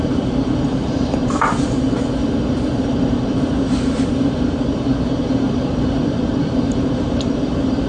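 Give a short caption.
Steady low room hum.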